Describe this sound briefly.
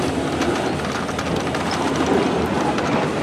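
Loaded freight train of covered hopper cars rolling past at close range: a loud, steady rumble of steel wheels on rail, with many quick clicks and knocks as the wheels pass over the rail joints.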